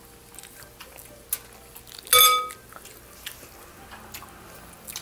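A metal spoon clinks once against a glass serving bowl a little under two and a half seconds in, ringing briefly. Otherwise there are only a few faint clicks from eating.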